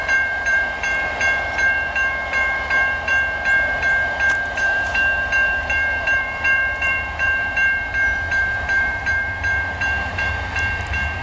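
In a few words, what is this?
crossing bell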